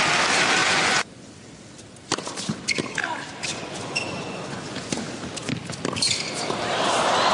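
Crowd applause that cuts off abruptly about half a second in. It is followed by sharp single knocks of a tennis ball being bounced and struck on an indoor hard court, a few at a time over the next few seconds, with the arena noise building again near the end.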